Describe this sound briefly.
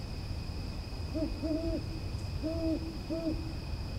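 Burrowing owls hooting: about ten short, soft, low coos in two clusters, over a steady high-pitched hum.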